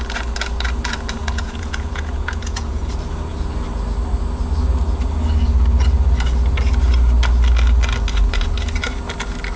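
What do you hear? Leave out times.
Scattered small clicks and taps of a precision screwdriver and screws as a 2.5-inch SSD is fitted back into its metal bracket in a laptop.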